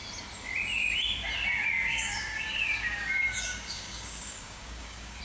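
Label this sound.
bird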